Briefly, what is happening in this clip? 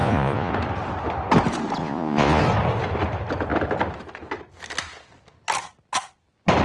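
War-film battle soundtrack of rapid rifle and machine-gun fire.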